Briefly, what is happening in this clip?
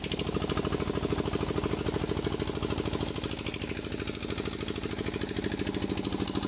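Irrigation pump engine running steadily with a fast, even chugging, with water rushing through the channel underneath.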